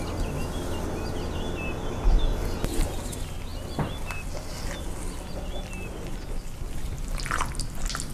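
Yogurt marinade stirred with a wire whisk in a glass bowl, then poured over diced raw chicken and worked in by gloved hands. The sound is wet sloshing and squelching, with a run of squishy squelches near the end.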